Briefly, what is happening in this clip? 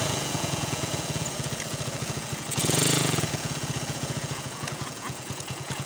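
Suzuki Raider motorcycle engine running as the bike slows to a stop, with four short throttle blips.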